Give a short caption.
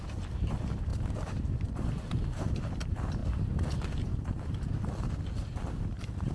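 Strong wind buffeting the microphone with a steady low rumble, and irregular crunching footsteps on hard snow.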